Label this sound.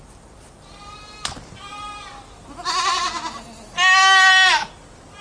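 goat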